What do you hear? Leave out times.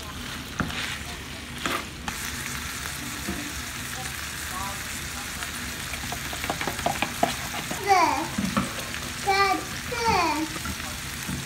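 Sharp knocks and clicks of kitchen utensils.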